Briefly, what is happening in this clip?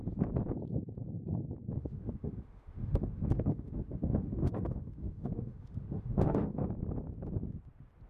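Wind buffeting the microphone in gusts, a low rumbling noise that rises and falls, with scattered sharp clicks.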